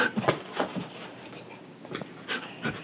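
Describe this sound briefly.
A dog panting, with scattered short clicks and taps.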